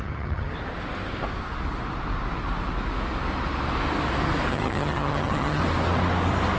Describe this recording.
Thursday March 19th 2020. San Salvario district Turin, to Valentino, walking on the right side of Po river and back, nine days after emergency disposition due to the epidemic of COVID19. Start at 6:29 p.m. end at 7:15 p.m. duration of recording 46’08”. Local sunset time 06:43 p.m. The entire path is associated with a synchronized GPS track recorded in the (kmz, kml, gpx) files downloadable here: